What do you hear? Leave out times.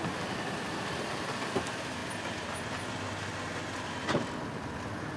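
A Range Rover Sport SUV rolling up slowly and coming to a stop, its engine and tyres a low steady sound.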